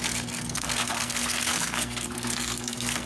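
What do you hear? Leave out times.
Aluminium foil being peeled off a metal baking sheet and crumpled into a ball by hand.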